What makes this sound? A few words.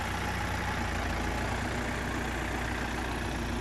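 tractor engine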